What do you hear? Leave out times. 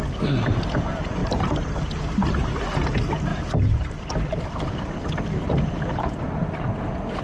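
Kayak being paddled: the paddle blades dip and splash in the water at an uneven pace, with occasional sharp knocks.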